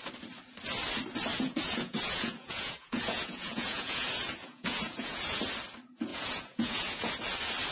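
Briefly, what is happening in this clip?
Palms rubbing a printed paper pattern flat onto a plywood sheet: dry swishing strokes of paper on wood in two long spells, with a few sharp taps.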